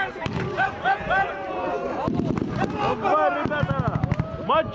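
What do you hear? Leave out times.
Scattered blank rifle shots cracking at irregular intervals, mixed with many men shouting.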